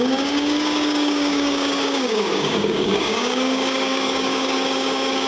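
Small electric mixer grinder starting with a click and running at full speed, grinding thick green chutney paste to blend in added oil. Its motor whine falls away a little past halfway, then spins back up to speed.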